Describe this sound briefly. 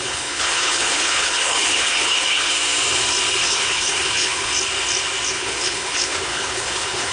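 PSF550 CNC milling machine's spindle running while a small thread mill cuts a thread.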